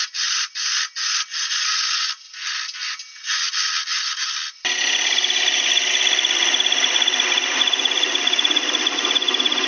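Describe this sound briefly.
Hand-held turning tool cutting a spinning wooden blank on a wood lathe.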